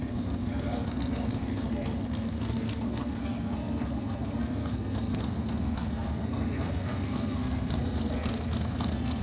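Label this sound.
dragster engine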